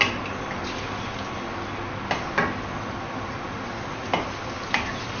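Ginger-garlic paste sizzling in ghee in a kadhai, with a steady frying hiss. A wooden spatula stirs it, scraping and knocking the pan about five times.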